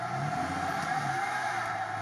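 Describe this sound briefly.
Toyota FJ Cruiser's 4.0 L V6 revving as the SUV sits stuck in deep mud and water, trying to drive out.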